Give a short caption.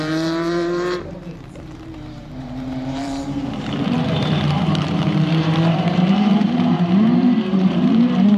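Rallycross race car engines revving hard and rising and falling in pitch through gear changes and corners.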